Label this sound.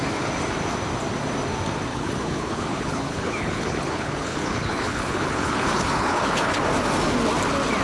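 road traffic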